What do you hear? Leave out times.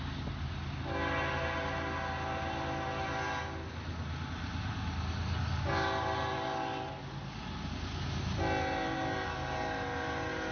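BNSF diesel freight locomotives sounding their air horn in a series of long and short blasts for a road crossing, over the low rumble of the passing engines.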